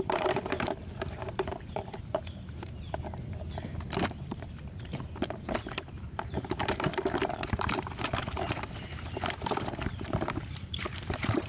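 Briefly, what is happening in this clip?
Freshly caught fish flapping and slapping against a red plastic basin while wet cast-net mesh is handled.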